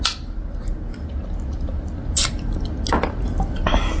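A person chewing pork trotter, with about four short sharp wet mouth smacks spaced across the few seconds.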